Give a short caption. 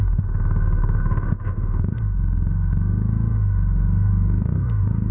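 Trials motorcycle engine running close by, revving up and down again and again as the bike climbs over rocky ground, with scattered knocks and clatter.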